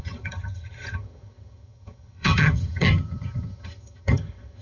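Metal toaster parts handled on a workbench: light rustling, then three hard knocks, the second followed by a faint metallic ring.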